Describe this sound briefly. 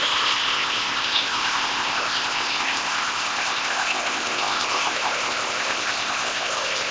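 Water splashing and trickling steadily into a koi pond from its waterfall inlet, a continuous even rush.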